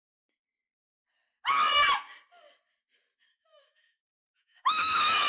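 A person screaming twice in a high pitch: a short scream about one and a half seconds in and a longer one near the end.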